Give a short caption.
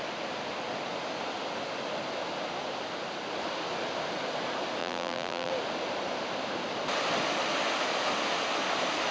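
Skógafoss, a 60 m waterfall, making a loud, steady rush of falling water.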